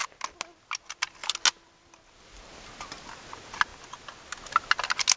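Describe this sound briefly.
A knife blade scraping the coating off an aluminium Pepsi can to bare the metal: quick, scratchy strokes in short bunches, with pauses between them.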